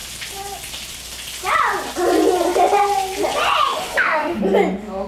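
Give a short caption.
Water running from a garden hose and splashing onto concrete, a steady hiss.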